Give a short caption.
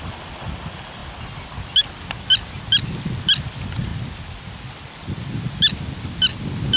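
Black-tailed prairie dog alarm barks.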